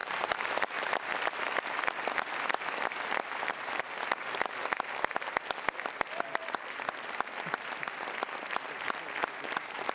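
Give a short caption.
Large audience applauding.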